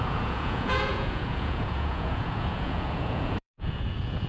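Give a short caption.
Motorcycle engine and road rumble while riding slowly in city traffic.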